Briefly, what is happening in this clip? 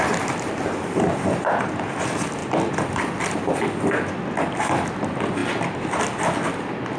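Cardboard toy packaging and its contents being handled: scattered light taps, knocks and rustles.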